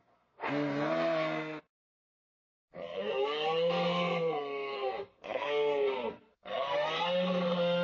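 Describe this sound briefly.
Moose calling.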